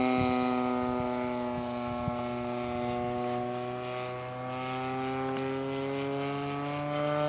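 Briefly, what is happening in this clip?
Seagull Spitfire RC warbird's DLE 35cc single-cylinder two-stroke petrol engine running in flight overhead, its pitch sliding down and back up as the plane passes and turns.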